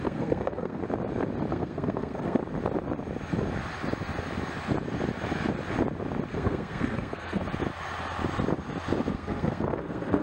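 Eurocopter AS350B3 helicopter hovering low, its single Arriel turboshaft engine and three-blade main rotor running at flight power. A steady low hum sits under a loud, uneven rush of rotor noise.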